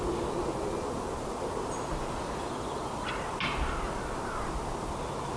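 Steady outdoor background noise, with one short sharp sound about three seconds in, a quick double crack or call that trails off.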